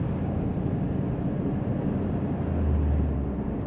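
Steady road and engine noise heard inside the cabin of a moving car, with a low hum that swells for about a second near the end.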